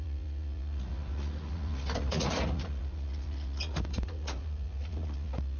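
A van's front door unlatched and opened with a loud clack about two and a half seconds in, followed by several lighter knocks and clicks as it is handled. A steady low hum runs underneath.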